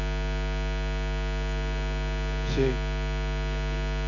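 Steady low electrical mains hum with many overtones in the audio feed, at a time when the sound is out. A brief voice-like sound comes about three quarters of the way in.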